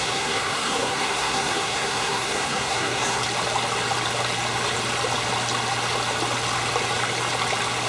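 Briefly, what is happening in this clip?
Garden water feature's water trickling steadily over rocks into a shallow pool, with a low steady hum underneath.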